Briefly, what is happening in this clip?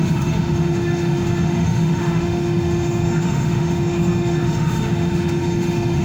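Cabin noise of an Airbus airliner taxiing after landing.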